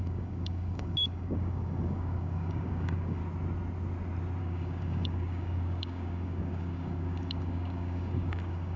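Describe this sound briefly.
Steady low drone of an idling engine.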